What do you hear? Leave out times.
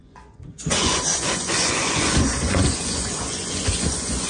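Water running from a tap in two runs.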